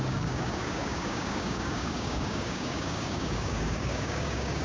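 Fast mountain river rushing loudly and steadily, water surging against a Maruti Gypsy as it wades in to door depth. The Gypsy's engine hum is heard under the water only for about the first half-second.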